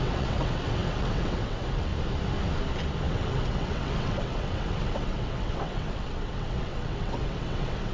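Steady cockpit noise of an Airbus A320 taxiing after landing: a dense low rumble of engines and airflow with a faint steady high tone above it.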